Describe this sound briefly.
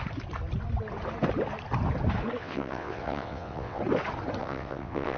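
Water sloshing and splashing unevenly as several people wade through deep water.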